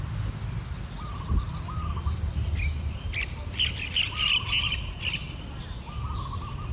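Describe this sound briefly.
Birds chirping and calling.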